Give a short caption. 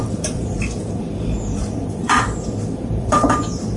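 Kitchen clatter: about five sharp clinks and knocks of dishes and a metal pan, spread out.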